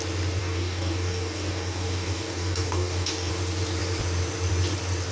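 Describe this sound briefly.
Donuts deep-frying in oil over a low gas flame: the oil bubbling and sizzling steadily over a low hum.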